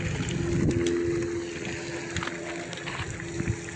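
A steady low hum with a few even tones, like a small motor running, over a faint background hiss, with a soft thump about a second in.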